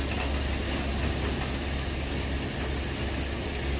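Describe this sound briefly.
Steady low drone of heavy machinery at a sugarcane truck-unloading platform.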